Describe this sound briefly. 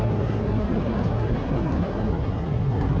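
Steady rushing of a fast river, with faint scattered crackles from an open fire.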